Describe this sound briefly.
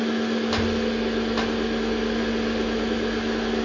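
DEVE hydraulic elevator riding between floors.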